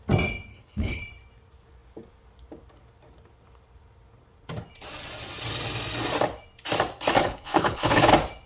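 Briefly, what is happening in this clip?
Milwaukee Fuel cordless driver running screws home into toggle bolts to fix a shelf to the wall.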